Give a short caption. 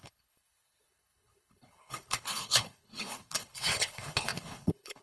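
Hard plastic model-kit car bodies handled by hand: a couple of sharp clicks, a short pause.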